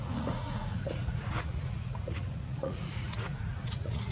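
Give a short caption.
Steady high-pitched drone of an insect chorus in tropical forest, over a constant low rumble, with scattered sharp clicks and rustles throughout.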